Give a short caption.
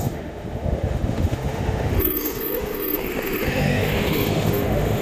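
Street sound of a bicycle ride through town.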